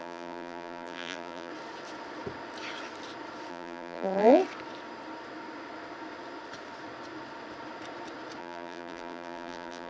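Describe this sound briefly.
Steady hum of an air purifier's fan running.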